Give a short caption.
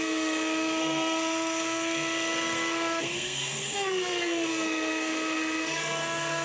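An old, worn Dremel-clone rotary tool, with heavy runout, whines at a steady high pitch as the spindle of a DIY CNC router while it engraves into a plastic sheet.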